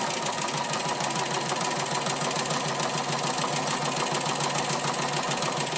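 Bernina Aurora 440 QE domestic sewing machine running steadily at speed, the needle and hopping foot stitching rapidly through a quilt sandwich in free-motion ruler work.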